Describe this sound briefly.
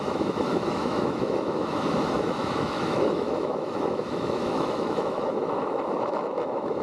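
Atlantic surf in a light chop.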